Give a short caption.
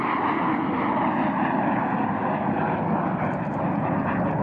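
A pair of Kawasaki T-4 jet trainers taking off in formation, their twin IHI F3 turbofan engines running at takeoff power.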